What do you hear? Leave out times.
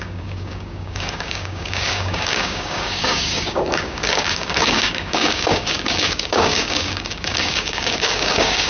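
Stiff sheets of coloured chart paper being handled and leafed through, crinkling and crackling with sharp clicks.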